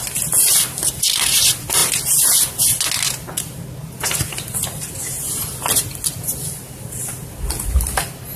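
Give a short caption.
Pages of a small paper user-guide booklet being turned and handled.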